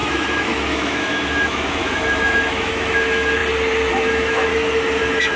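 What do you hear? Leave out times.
Diesel engine of a Dynapac single-drum road roller running steadily as the machine drives over the soil.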